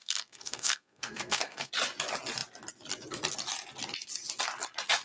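Foil Pokémon card booster pack being torn open and crinkled by hand: a dense, irregular run of sharp crackles and rustles.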